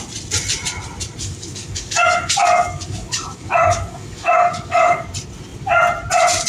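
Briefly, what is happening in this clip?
A small dog barking in short, high yaps, mostly in pairs, several times over.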